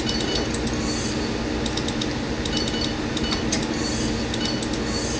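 An English budgie's beak and tongue clicking and tapping on a vertical blind slat as it licks it: small, light clicks in clusters about every second. A faint steady hum runs underneath.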